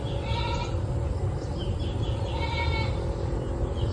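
Two short wavering bleats from a farm animal, about half a second in and again about two and a half seconds in, over a steady low rumble of wind on the microphone. High chirps come in short runs between the bleats.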